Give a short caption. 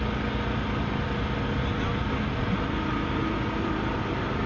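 Ferrari 360 Challenge Stradale's flat-plane V8 idling steadily, a dense low rumble with no revs.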